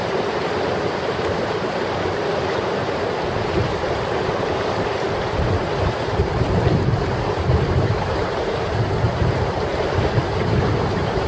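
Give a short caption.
Steady rush of a mountain creek flowing over rocks.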